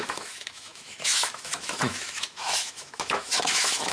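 Pages of a large hardcover art book being turned by hand: several paper swishes and flaps, with hands sliding over the glossy pages and small taps as the pages settle.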